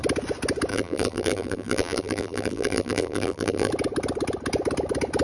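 Harley-Davidson Sportster 1200's air-cooled V-twin engine running at a steady idle, a fast, even stream of exhaust pulses.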